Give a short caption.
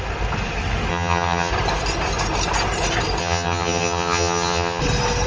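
Crawler bulldozer's diesel engine running steadily at work.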